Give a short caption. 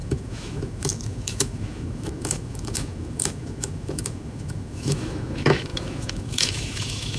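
Small handling sounds of double-sided tape being peeled and pressed into a plastic lash tray: many sharp clicks and taps.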